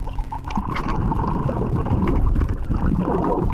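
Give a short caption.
Muffled underwater sound from a camera held under the water of a swimming pool: churning water with small knocks and clicks.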